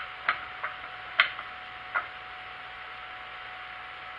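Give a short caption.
Hand arbor press pressing a small brass gear on as an interference fit.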